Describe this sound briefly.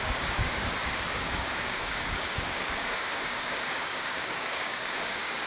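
Steady hiss of rain falling on foliage and ground.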